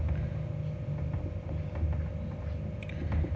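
A palm pressing and patting a battered chicken piece into dry breadcrumbs in a steel plate: a muffled low rumble of the pressing with faint crumb crackles, over a steady hum.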